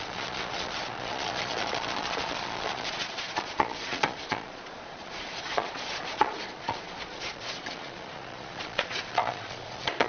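Hand rubbing and scraping moulding sand off a freshly poured cast-iron grill casting, a steady gritty rustle broken by scattered clicks and knocks of sand lumps and metal, busiest near the end.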